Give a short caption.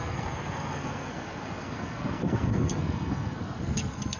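A car passing on the road.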